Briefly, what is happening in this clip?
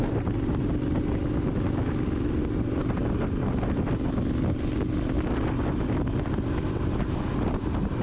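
Triumph Scrambler 900's parallel-twin engine running steadily through an aftermarket ZARD exhaust at cruising speed, with wind buffeting the microphone.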